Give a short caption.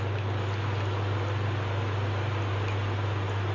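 Boiled curry leaf water poured through a steel tea strainer into an aluminium pot, a steady splashing trickle, as the leaf extract is strained off.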